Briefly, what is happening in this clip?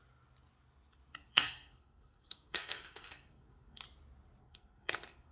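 Small plastic clicks and snaps as a plastic opening pick pries apart the glued plastic case of a Samsung Galaxy SmartTag2.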